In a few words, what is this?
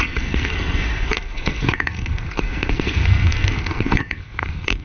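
wind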